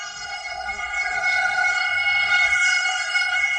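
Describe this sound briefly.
Vande Bharat Express electric train sounding its horn in long held blasts as it approaches.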